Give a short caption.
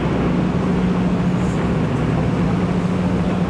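Passenger train running, heard from inside the carriage: a steady low rumble with a constant hum.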